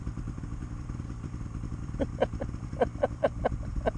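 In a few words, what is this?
snowmobile engine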